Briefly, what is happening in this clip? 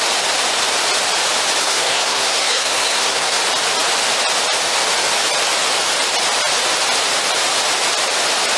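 Steady, even rushing of river water with a few faint ticks.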